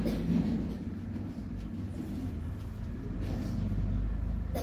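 Felt-tip marker drawing several short line strokes on a whiteboard, over a steady low rumble.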